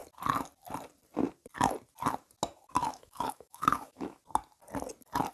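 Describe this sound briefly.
Chunks of chalk being bitten and chewed close to a clip-on microphone.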